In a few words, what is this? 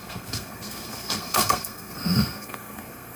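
cat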